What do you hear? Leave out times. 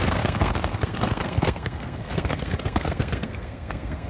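Wind buffeting the microphone: a loud, continuous rumble with dense crackling.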